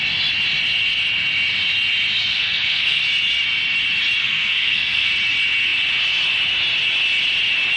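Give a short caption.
Jet airliner engines running with a steady high-pitched whine over a rushing noise.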